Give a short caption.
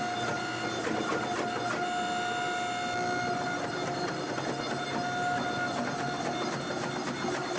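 Hydraulic forging press's pump motor running with a steady high whine as the press squeezes a hot steel billet.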